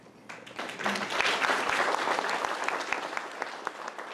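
Audience applauding, starting about half a second in, swelling over the next second, and slowly tapering off.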